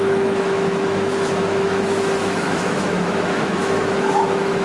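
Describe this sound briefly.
UV curing machine on a panel coating line running: its blowers and conveyor give a steady drone with one constant tone held over it.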